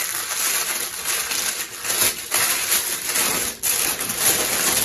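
Tissue paper rustling and crinkling steadily as hands unfold it.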